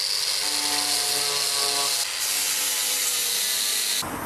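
Loud, steady hiss of white paint being sprayed onto a car's bonnet, cutting off abruptly near the end.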